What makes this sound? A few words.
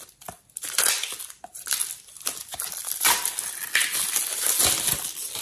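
plastic wrap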